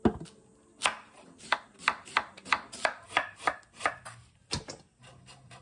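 Kitchen knife slicing a peeled Korean radish into matchsticks on a wooden cutting board: a dull thump first, then about ten crisp knife strokes on the board, roughly three a second, stopping shortly before the end.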